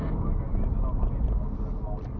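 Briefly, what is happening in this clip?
Road and engine noise inside a moving car's cabin.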